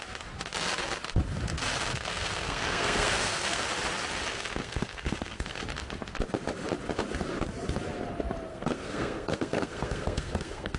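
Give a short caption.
Fireworks display: ground fountains hissing and crackling.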